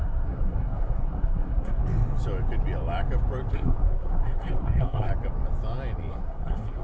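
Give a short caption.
A man talking.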